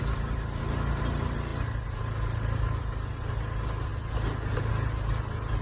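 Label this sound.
engine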